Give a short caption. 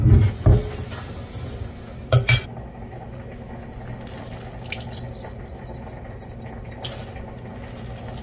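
Raw potato being shredded on a wooden julienne mandoline slicer into a glass bowl.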